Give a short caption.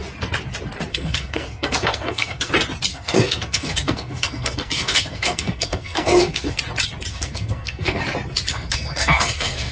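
Two people slurping rice noodles and chewing, a dense run of quick mouth clicks and slurps with an occasional louder one.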